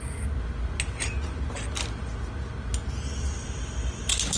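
Light metallic clicks and ticks of soldering tweezers against thin copper sheet leaves, with a quick cluster of sharper clicks near the end, over a low steady hum.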